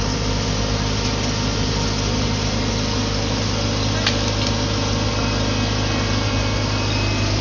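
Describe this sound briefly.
Heavy diesel engine of construction machinery running steadily at a constant speed, an even low drone.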